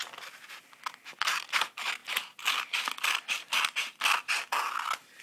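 Scissors cutting through a sheet of paper to trim off the excess strip, a quick series of short snips, about four a second, that starts one and a half seconds in and stops about five seconds in.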